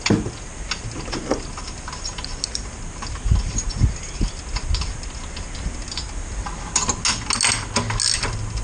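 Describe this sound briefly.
Small Briggs & Stratton four-stroke horizontal-shaft engine being cranked with its pull-start.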